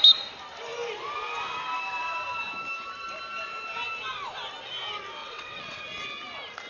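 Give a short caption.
Referee whistles.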